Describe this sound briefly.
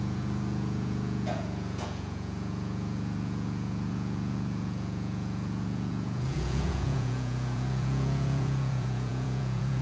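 Honda GX270 single-cylinder engine of a walk-behind tracked dumper running steadily as the machine is driven.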